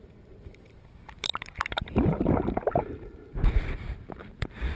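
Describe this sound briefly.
Water sloshing and gurgling around an action camera's waterproof housing at and below the surface.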